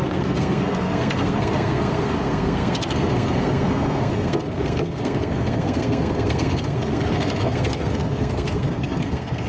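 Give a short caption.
Engine and road noise inside a moving vehicle's cabin, the engine note rising and falling as the vehicle speeds up and slows, with now and then a sharp rattle or knock.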